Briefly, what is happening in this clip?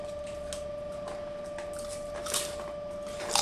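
Foil-lined potato chip packet crinkling as it is handled.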